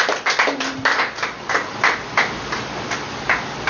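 Small audience clapping: many scattered claps that thin out to a few by the end.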